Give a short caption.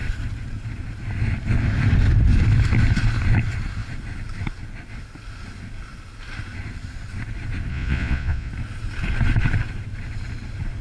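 Wind rushing over a skier-worn camera's microphone during a downhill run on skis, with the hiss of the skis on snow.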